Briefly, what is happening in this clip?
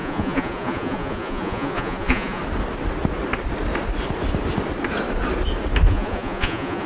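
Chalk writing on a blackboard: faint irregular taps and scrapes of the chalk as equations are written.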